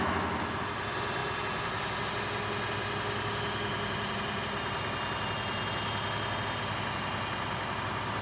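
Diesel engines of large mobile cranes running steadily under load while lifting a boat in slings.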